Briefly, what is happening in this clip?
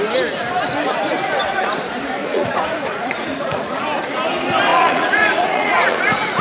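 Gym sound of a basketball game in play.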